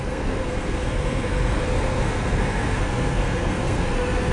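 Car driving along a dirt road, heard from inside the cabin: steady engine and tyre noise with a low rumble.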